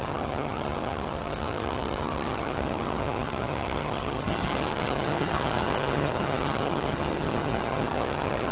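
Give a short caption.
Small waves washing onto a sandy shore, with wind buffeting the microphone.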